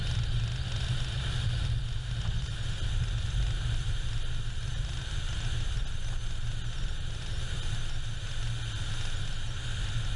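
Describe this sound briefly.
Steady, loud low rumble of a car driving along an asphalt road. Wind and tyre noise dominate, picked up by a camera mounted on the outside of the car.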